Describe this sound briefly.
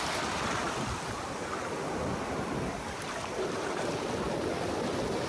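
Sea surf breaking and washing up a sandy beach.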